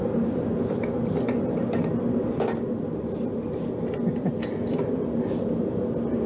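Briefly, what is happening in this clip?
Scattered sharp metal clinks and scrapes as a twisted steel bar and tongs are handled and set in a steel bench vise, over a steady rushing roar.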